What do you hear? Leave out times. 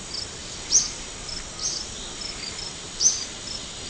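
Outdoor insect chorus.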